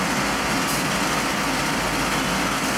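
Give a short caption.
Diesel locomotive idling steadily as it stands at the head of a train.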